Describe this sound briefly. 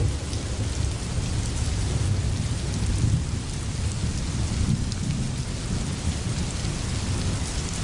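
Steady rain with low rolling thunder.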